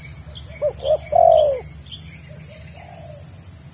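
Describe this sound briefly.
Spotted dove cooing.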